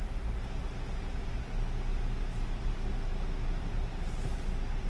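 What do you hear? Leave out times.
Steady low rumble inside a car's cabin, the engine running while the car idles and creeps along in slow traffic.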